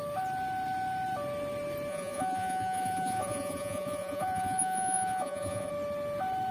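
Railway level-crossing warning alarm sounding a steady two-tone hi-lo signal that switches pitch about once a second, warning that a train is approaching. Road traffic and motorcycles run underneath.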